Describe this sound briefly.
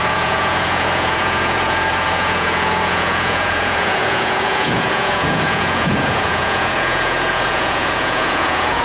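Air-cooled three-cylinder Deutz diesel of an old Atlas 1300 wheeled excavator idling steadily, just after a cold start.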